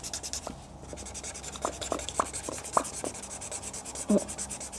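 Felt-tip marker scribbling on paper in quick back-and-forth strokes, colouring in an area, about ten strokes a second with a short pause about a second in. A few light clicks come through the middle, and a brief vocal sound near the end.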